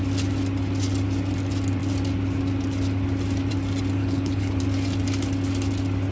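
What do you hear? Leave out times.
Satin ribbon rustling and sliding as hands fold and loop it into a braid, with many faint, irregular crinkling ticks over a steady low hum.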